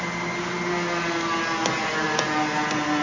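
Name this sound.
milling machine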